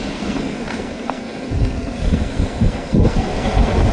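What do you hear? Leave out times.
Wind buffeting a chest-mounted action camera's microphone as a Specialized Turbo Levo e-mountain bike rolls along a dirt trail, with tyre rumble and frequent knocks and rattles from the bike over rough ground.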